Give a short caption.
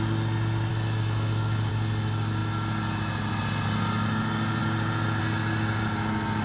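Riding lawn mower's engine running steadily, its pitch holding with only small shifts.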